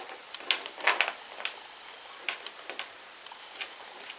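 Metal circular knitting needles, size 5 mm, clicking and scraping faintly against each other as knit stitches are worked, in irregular light ticks with a few stronger clicks about a half to one seconds in.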